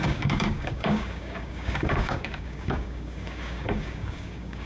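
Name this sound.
food handling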